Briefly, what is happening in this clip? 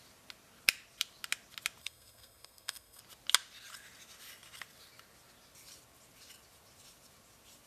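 Sharp plastic-and-metal clicks and scrapes from an old bicycle gear shifter being handled and taken apart by hand.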